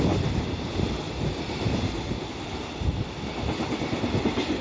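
JR Freight container wagons of a freight train rolling through on the adjacent track, their wheels running on the rails in a steady noise, with the last wagons going by near the end.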